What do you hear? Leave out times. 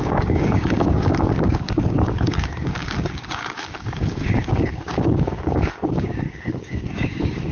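A plastic bag of popcorn crinkling and crackling in short bursts as it is handled and opened, over wind buffeting the microphone for the first two-thirds or so.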